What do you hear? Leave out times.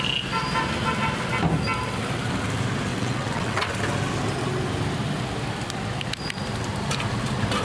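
Road traffic running steadily past, cars and motorbikes.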